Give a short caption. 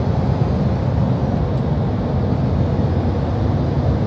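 DAF semi-truck's diesel engine and tyre noise droning steadily inside the cab while driving.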